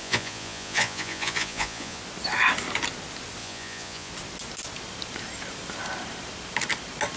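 Scattered small clicks and ticks of a hex driver working a screw into the plastic chassis of a Traxxas Rustler 4x4 RC truck, with parts knocking lightly as it is handled; a quick pair of ticks past the middle and a small cluster near the end.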